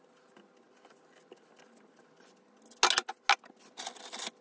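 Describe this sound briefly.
Hard clear-plastic vanity organizers being handled and wiped clean: a run of light clicks, clacks and rattles of plastic on plastic.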